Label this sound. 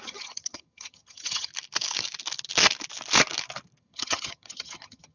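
card pack wrapper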